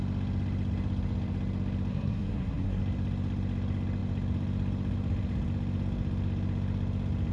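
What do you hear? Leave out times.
Kubota riding garden tractor's engine running steadily as it is driven.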